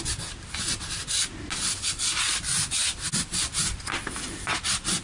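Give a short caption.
Wax crayon rubbed across drawing paper in quick scratchy strokes.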